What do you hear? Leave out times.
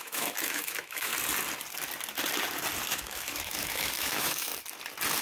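Thin white plastic bag crinkling and rustling as hands dig into it and pull it open to work the books out, an irregular run of crackles with no let-up.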